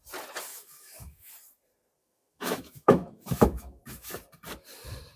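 Wooden boards being laid on a plastic tarp: a stretch of tarp rustling, a short pause, then a cluster of dull knocks and scrapes as the boards are set down and slid into place.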